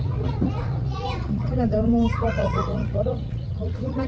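Speech: people talking, with children's voices rising and falling in pitch, over a low steady hum.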